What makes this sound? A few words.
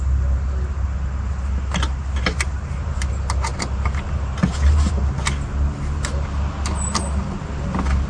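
car engine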